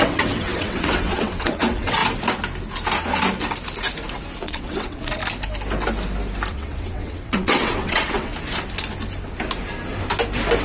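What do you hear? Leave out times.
Irregular clicks, knocks and clatter of sheet-metal and plastic computer parts as ribbon cables and connectors are pulled off drives and a motherboard in an old PC case.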